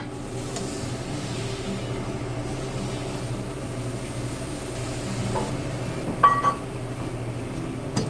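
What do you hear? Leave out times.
Kitchen clatter at a crepe griddle.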